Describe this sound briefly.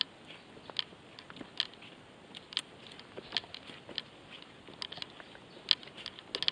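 Footsteps on loose stones and gravel.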